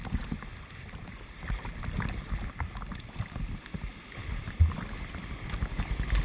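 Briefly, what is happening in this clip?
River wave water splashing and rushing over a handboard and its mounted camera.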